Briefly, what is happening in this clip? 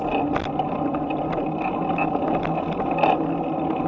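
Bicycle riding along, heard through a handlebar-mounted camera.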